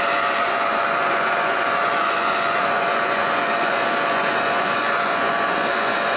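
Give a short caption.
Heat gun running steadily: an even rush of blown air with a steady motor whine, used to fuse encaustic wax.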